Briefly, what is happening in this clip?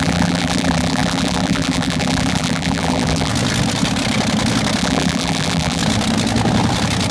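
Supercharged, nitromethane-burning engine of an AA/FD fuel dragster cackling at a steady idle, with no revving.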